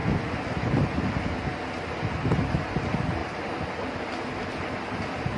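Steady rushing air noise with uneven low buffeting on the microphone.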